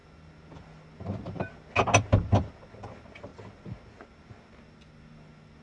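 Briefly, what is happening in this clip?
A small bench mill-drill's motor runs steadily, turning a reamer in a gunmetal axle box.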